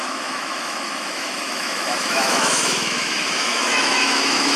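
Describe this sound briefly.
Outdoor road noise.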